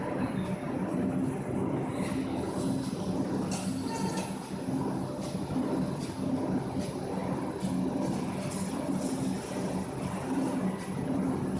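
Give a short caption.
Corrugated board line stacker and its belt conveyor running: a steady mechanical rumble with a low hum, and scattered short clicks and knocks.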